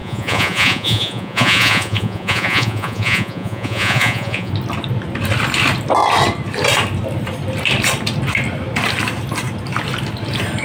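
Chicken pieces being squished and mixed by hand in a wet egg-and-cornflour marinade in a stainless steel bowl: irregular wet squelches, with a few sharper knocks of the steel bowl, the loudest about six seconds in.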